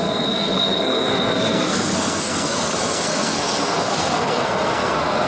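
BLS Re 465 and Re 425 electric locomotives hauling an intermodal container train past, the rolling noise swelling as the locomotives and wagons go by. A thin high squeal stops about one and a half seconds in, and a dense rush of wheel and rail noise takes over as the wagons pass.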